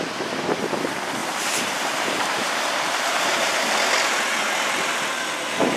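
A three-axle city bus driving close past on a snowy road. The engine and tyre noise swells as it goes by, about three to four seconds in, then fades as it pulls away.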